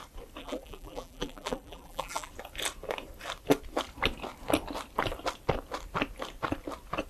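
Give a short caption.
Close-miked eating: a person biting into and chewing desserts, a dense, continuous run of short clicks and mouth noises.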